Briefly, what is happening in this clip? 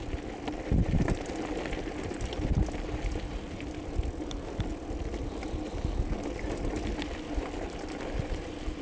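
Mountain bike rolling downhill on a rough gravel track, heard from a camera mounted on the bike.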